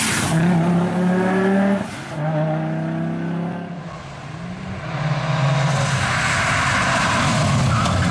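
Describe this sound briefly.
Audi quattro rally car's turbocharged five-cylinder engine revving hard and changing gear, its pitch climbing and dropping again and again. It comes with stretches of tyre and gravel noise as the car drives through corners.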